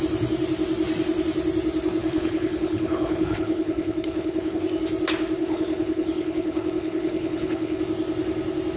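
Water spraying from a garden hose onto a carved wooden sculpture, a hiss that stops about three and a half seconds in. Under it a steady motor hum with a fast, even pulse runs throughout, and there is one sharp click a little after the spray stops.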